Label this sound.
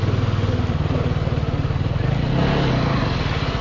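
motorcycle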